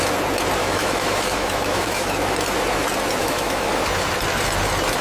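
Vial conveyor and filling-line machinery running: a steady hum under a dense noise, with frequent light clicks and clinks.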